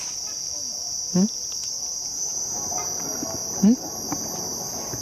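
A steady, high trilling of crickets. Twice, a short, low, rising call cuts in, which is taken for a tokay gecko (tắc kè) calling.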